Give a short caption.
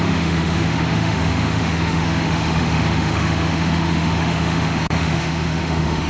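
Heavy-equipment engine running steadily under load, with a constant low hum of engine tones.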